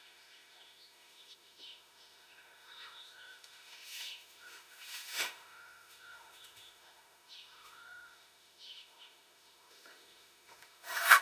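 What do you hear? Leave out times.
Measuring tools handled on a wooden plank.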